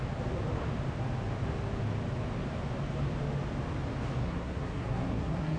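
Steady rushing outdoor noise with a low, fluttering rumble of wind buffeting the microphone.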